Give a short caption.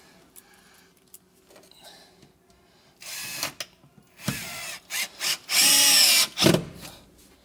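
Bosch cordless drill driver driving screws to fix small steel L brackets to a plywood panel. It runs in a few short bursts.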